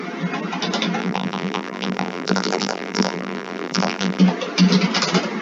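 Computer keyboard typing: irregular runs of quick keystrokes with short pauses between, as code is being typed.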